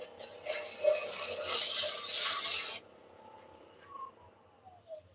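Spindle roughing gouge cutting a spinning wooden blank on a woodturning lathe: a steady hiss of shavings for about two seconds that stops suddenly as the tool comes off. These are the final light cuts that true the blank to a cylinder. The lathe then runs on quietly with a faint falling whine as it slows.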